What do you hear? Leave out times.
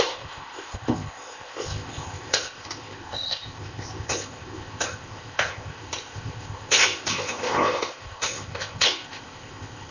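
Flat metal spatula stirring thick lentil dalma in a metal pan: scraping through the mixture, with a dozen or so sharp clinks at irregular moments as it knocks the sides and rim of the pan.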